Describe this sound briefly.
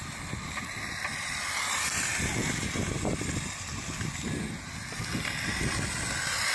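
Wind buffeting the microphone, over the faint rising and falling whine of a 1/10-scale HPI RS4 Sport 3 Flux RC car's brushless motor as the car drives.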